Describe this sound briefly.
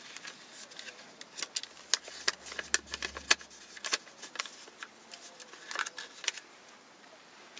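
Small clicks, taps and light rattles of a plastic and metal roll-film insert being handled while a roll of medium-format film is loaded into it. A few sharper snaps stand out.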